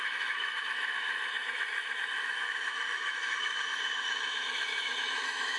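Radio-controlled model Scania truck driving slowly past at close range: a steady, even drone with several held tones and almost no bass.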